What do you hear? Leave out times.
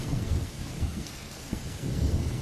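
Steady rain with repeated thunder.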